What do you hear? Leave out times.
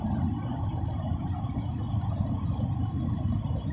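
Rushing water of river rapids pouring over boulders: a loud, steady wash of noise.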